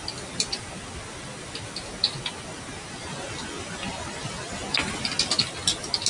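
Computer keyboard keystrokes clicking as commands are typed: a few scattered keys at first, then a quicker run of keystrokes in the last few seconds, the sharpest about four and a half seconds in.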